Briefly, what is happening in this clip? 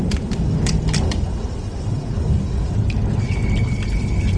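Tap water running steadily into a stainless sink while a metal knife clicks and scrapes against an abalone shell, prying the meat loose.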